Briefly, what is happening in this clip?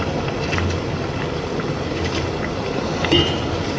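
Water heating in a stainless steel pot on the stove, just short of the boil, with faint scattered ticks of small bubbles forming.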